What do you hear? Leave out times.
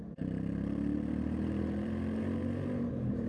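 Yamaha Ténéré 700's CP2 parallel-twin engine through its stock exhaust, under way at speed.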